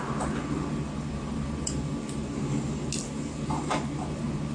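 A few faint, irregular clicks of tweezers touching the metal plates and screws of a Seiko 6117 watch movement as its automatic-winding plate is worked loose, over a low steady hum.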